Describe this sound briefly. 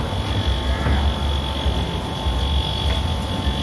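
Steady high-pitched insect buzzing with a fainter lower tone under it, over a pulsing low rumble. A few light clicks come through.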